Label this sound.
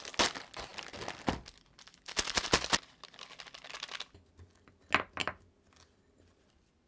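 plastic packaging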